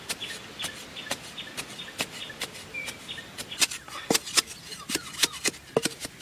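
A metal-bladed digging tool striking and chopping into dry sandy soil, a quick knock about twice a second.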